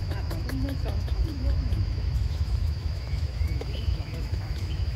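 Steady high-pitched drone of insects, over a constant low rumble, with a few faint short calls or squeaks in the first second or two and again around the four-second mark.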